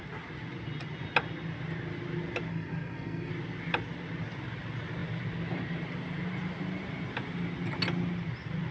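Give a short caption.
Suzuki Cultus engine idling steadily.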